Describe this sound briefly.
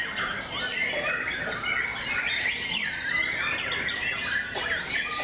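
White-rumped shamas (murai batu) singing: a dense, unbroken tangle of rapid whistled phrases and trills from several caged birds at once, overlapping without pause.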